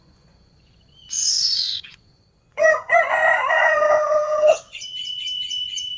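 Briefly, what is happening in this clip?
Caged female sirtu iora calling.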